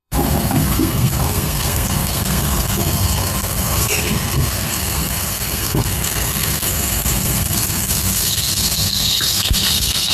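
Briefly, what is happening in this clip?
Hot cooking oil and julienned ginger sizzling in a metal wok, with the clicks and scrapes of a wooden spatula stirring.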